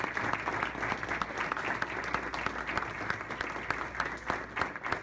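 Audience applauding: many people clapping together, dense and steady, beginning to thin out near the end.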